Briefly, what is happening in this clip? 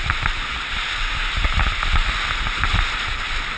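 Wind rushing and buffeting over a GoPro camera's microphone during a downhill ski run, with skis hissing and scraping over groomed snow. An uneven, gusty rush broken by frequent small knocks.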